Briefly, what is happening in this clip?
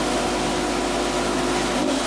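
Steady machine hum with several steady tones from precast plant running while wet concrete is discharged from a feed hopper into a steel mould on a table.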